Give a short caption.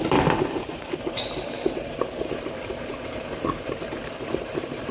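Brown stew sauce simmering in a frying pan with a steady light bubbling and crackle.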